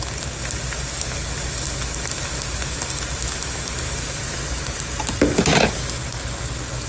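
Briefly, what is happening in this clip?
Spinach wrap batter sizzling in a hot frying pan.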